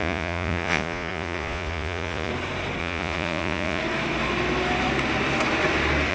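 Car driving along a street, heard from inside: steady engine and road noise with a deep rumble, and one sharp click about half a second in.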